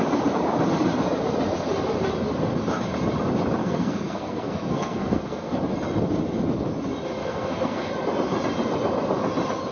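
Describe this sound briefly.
Horn of a CSX GE diesel freight locomotive sounding for a grade crossing: a long blast, two short ones.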